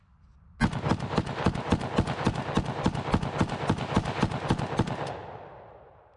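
AK-pattern rifle firing a fast string of about twenty-odd shots, roughly five a second, then stopping, with the echo fading out over the field. One short sharp sound comes about half a second before the string starts.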